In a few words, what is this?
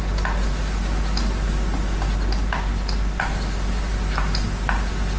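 stylus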